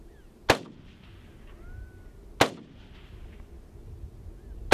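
Three rifle shots: the first about half a second in, then two more about two seconds apart, each a sharp crack that dies away quickly.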